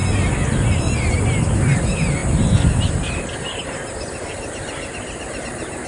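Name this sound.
birds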